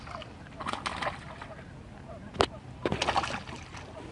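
Fish jumping and splashing in calm water, a few short splashes with the sharpest about two and a half seconds in, while cranes call in the distance.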